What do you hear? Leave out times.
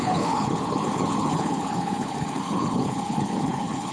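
Kubota B2741 mini tractor's three-cylinder diesel engine running steadily under load while pulling a seed drill, with a steady high whine over the engine note.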